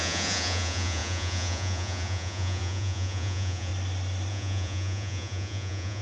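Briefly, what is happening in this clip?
Heavy loaded truck's diesel engine working hard up a steep, sharp bend.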